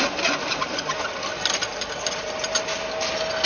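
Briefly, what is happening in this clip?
Pillar drill press boring through steel hub lock nut plates: the motor runs with a steady tone while the bit cuts, with steel chips clicking and rattling.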